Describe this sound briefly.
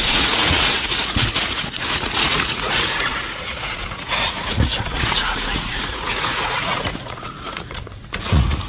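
Plastic produce bags and packaging crinkling and rustling steadily as a gloved hand rummages through bagged vegetables and cardboard boxes.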